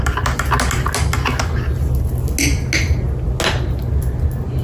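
Metal spoon stirring in a glass coffee mug: a rapid run of light clinks of metal on glass for about two seconds, then three louder single clinks.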